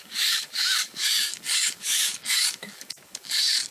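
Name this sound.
electric motor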